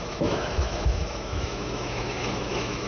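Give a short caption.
Adobo sauce with chicken livers simmering faintly in a frying pan.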